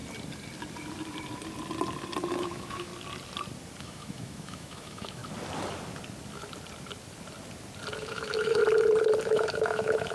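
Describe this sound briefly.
Water poured from a small cooking pot into a drink bottle.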